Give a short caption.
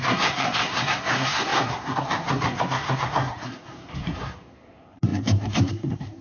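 Hand-sanding a wooden cupboard: quick back-and-forth rasping strokes of an abrasive pad on wood.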